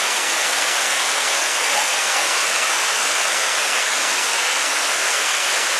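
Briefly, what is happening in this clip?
Waterfall cascading down a steep rock face: a steady, even rush of falling water.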